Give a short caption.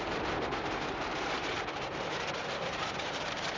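Class 33 diesel locomotive and its coaches running past.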